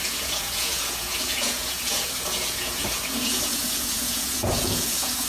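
Kitchen faucet running while hands are washed under it, a steady rush of water with a few light knocks, the clearest one near the end.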